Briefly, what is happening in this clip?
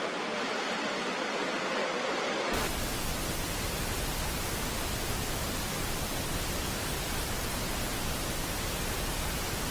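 Roar of the Horseshoe Falls, water pouring over the brink as a steady rushing noise.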